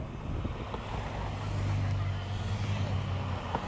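A car passing close by, its engine hum swelling to a peak about two seconds in and then easing off.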